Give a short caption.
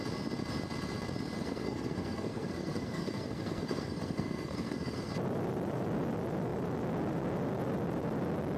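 Boeing CH-47 Chinook tandem-rotor helicopter in flight: steady rotor and twin-turbine engine noise.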